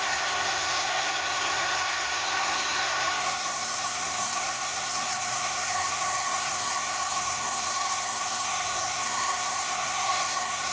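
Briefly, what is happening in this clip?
Lathe motor and spindle running with a steady whine while a carbide-insert boring tool cuts an undercut in the bore of a mild steel billet.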